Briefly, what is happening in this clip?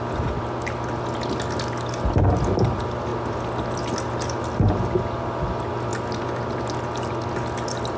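Water running from a kitchen tap while oranges are rubbed and washed under the stream.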